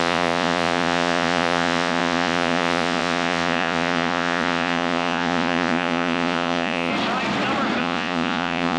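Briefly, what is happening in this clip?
A field of dirt-track hobby stock cars racing, their engines running hard together, with engine notes rising and falling as cars pass through the turns.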